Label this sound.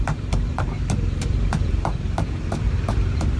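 mortar and pestle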